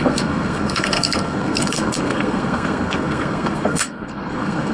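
Small plastic Lego pieces clicking as 1x2 tiles are handled and pressed onto a brick-built truck cab: a few light clicks, then one sharper snap about four seconds in.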